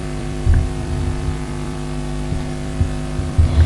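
Steady electrical mains hum with its overtones, with uneven low thumps and rumbles coming in from about a second in.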